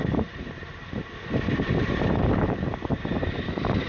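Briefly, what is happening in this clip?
Wind buffeting the microphone over a steady low engine hum from a large container ship and its escort tug passing close by.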